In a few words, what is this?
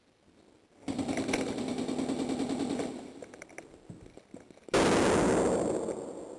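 airsoft gun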